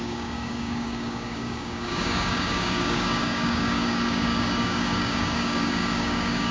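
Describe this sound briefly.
A steady low hum with faint high steady tones over it, stepping down and back up in level a few times.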